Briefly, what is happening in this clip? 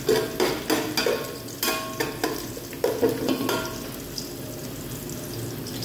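Chopped garlic frying in oil in a metal pot.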